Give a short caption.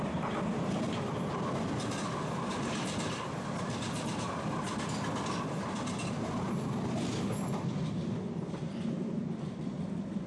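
Vienna U4 U-Bahn train wheels running over a double track crossover: a loud, steady running noise broken by repeated clicks as the wheels pass the switch frogs and rail joints.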